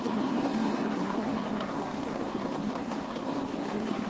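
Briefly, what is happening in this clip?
Small tractor's engine running under load while its PTO-driven rotavator's tines churn through soil and banana stumps. It makes a loud, steady, dense clatter, and the engine note wavers slightly.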